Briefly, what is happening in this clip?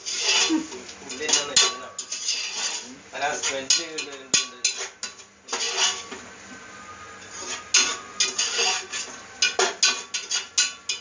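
Metal slotted spatula scraping and clattering against the inside of an aluminium pot, stirring frying onions and cashews, over a faint steady sizzle.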